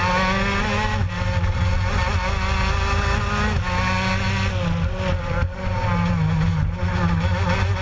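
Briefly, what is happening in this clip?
Racing kart's Gilera two-stroke engine heard onboard at race pace, its pitch climbing on the straights and falling into the corners, over and over.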